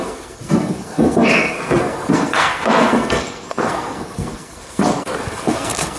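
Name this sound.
knocks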